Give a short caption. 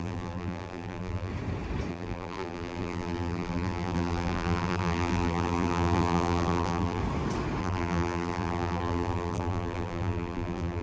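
Heavy diesel trucks passing on a city road.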